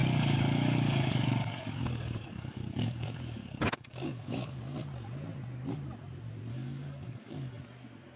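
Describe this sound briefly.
670 cc ATV engine running hard under throttle.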